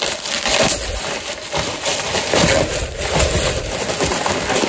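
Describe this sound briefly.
Plastic bubble wrap being handled and pulled open.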